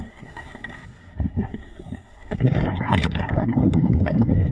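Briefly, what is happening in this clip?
Scuba diver breathing through a regulator, heard underwater.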